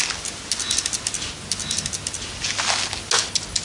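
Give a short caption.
Laptop keyboard keys clicking in irregular runs of typing.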